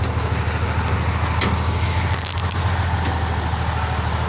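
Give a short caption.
Diesel engine of a truck-mounted crane running steadily.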